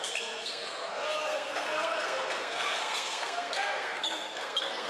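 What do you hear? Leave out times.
Basketball game in a gym: the ball bouncing on the hardwood court, with many overlapping voices of players and spectators calling out. The sound echoes through the large hall.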